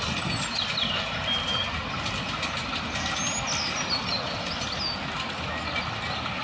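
Miniature live-steam locomotive hauling a passenger train past on a ground-level track, running steadily with the clatter of wheels on rails.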